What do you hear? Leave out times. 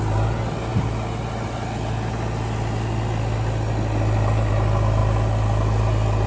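Diesel engines of a JCB 3DX backhoe loader and a Massey Ferguson tractor running as heavy machinery loads mud, a steady low hum.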